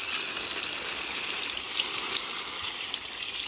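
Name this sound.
watering can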